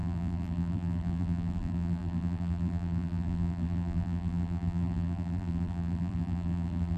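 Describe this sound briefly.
Steady cabin noise inside a Boeing 777-300ER at low power: a low, even rumble from its GE90 engines, with cabin air hiss above it and no spool-up.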